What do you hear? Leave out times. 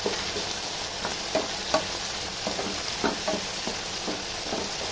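Onions, tomatoes and green chilli sizzling in hot oil in a frying pan while a wooden spatula stirs them: a steady frying hiss with many irregular knocks and scrapes of the spatula against the pan.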